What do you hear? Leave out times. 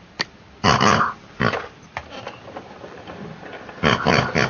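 Short pig-like oinks and grunts.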